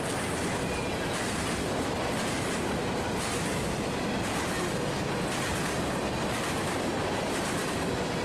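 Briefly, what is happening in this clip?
Empty covered hopper cars of a long freight train rolling past close by: a steady rumbling roll of steel wheels on rail with a regular clickety-clack.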